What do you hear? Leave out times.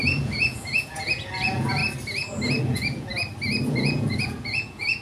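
Ducklings peeping.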